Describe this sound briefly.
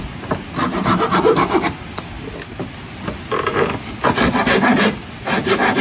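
Hand saw cutting through a wooden board, stroke after stroke.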